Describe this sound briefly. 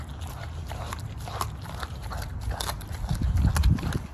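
An American bully dog chewing and crunching a raw whole chicken on concrete, with irregular wet crunches and clicks as its teeth work through the bird.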